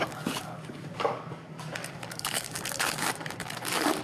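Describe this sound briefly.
Clear plastic shrink-wrap crinkling and crackling in irregular bursts as it is peeled off a sealed trading-card box.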